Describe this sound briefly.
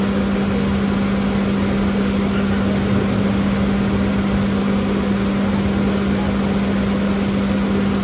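Maruti Suzuki Celerio engine idling with the air conditioning running while the AC system is charged with refrigerant, giving a steady, unchanging hum.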